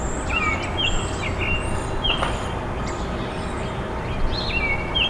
The microphone is a Sennheiser mono shotgun mic, positioned in the window of a third floor attic of a house in Peterborough, Ontario, Canada. Peterborough is a small city located between Toronto and Ottawa with a long history of working class manufacturing jobs, and more recently the city has been strongly influenced by two post-secondary institutions. The neighbourhood where the microphone is positioned is just adjacent to downtown Peterborough and is known as The Avenues. It was initially built as a suburb to house the workers employed at the General Electric manufacturing facility. The facility is now a nuclear processing plant, and the neighbourhood has evolved to house a mix of tenants and homeowners – from students renting homes to the middle and working classes.
This microphone picks up lots of sounds of residential life – the sounds of heating exhaust from houses, cars and trucks coming and going, and people going about their day.